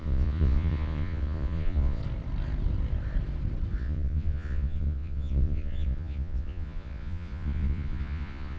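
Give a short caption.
Wind buffeting the camera microphone, a steady low rumble.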